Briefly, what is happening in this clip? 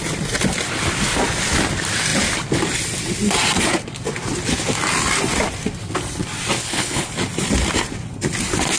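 Cardboard box being handled, its packing tape slit with a box cutter and its flaps pulled open: irregular scraping, rustling and knocks of cardboard.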